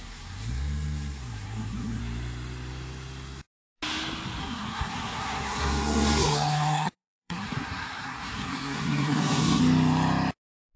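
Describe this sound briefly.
A string of short clips of cars driving past and accelerating, the engine pitch rising and falling with each car, cut apart by several brief dead silences.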